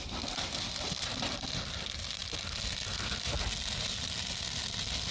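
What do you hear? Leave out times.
Green leafy branches burning in a metal chiminea fire, crackling and hissing steadily with several sharp pops.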